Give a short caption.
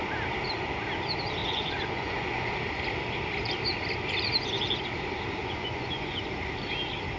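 Small birds chirping in many short, high calls scattered through, over a steady background hiss.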